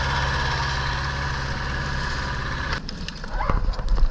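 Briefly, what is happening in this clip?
Small boat's outboard motor running steadily.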